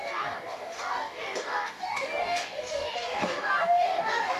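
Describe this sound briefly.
Young children's voices chattering and calling out as they play.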